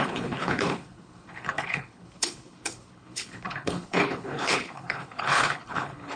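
Plastic toy molds and tools clicking and clattering on a tabletop as they are handled, with a clear plastic blister tray crinkling. Irregular clicks and rustles with short pauses between them.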